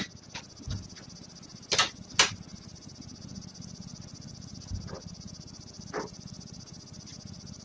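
Several sharp knocks and clicks from someone moving about a room and handling things; the two loudest come close together about two seconds in. Under them runs a steady high-pitched hiss.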